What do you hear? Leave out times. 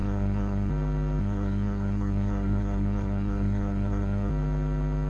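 Steady electrical mains hum with many overtones, unchanging throughout. No sound from the lions can be heard above it.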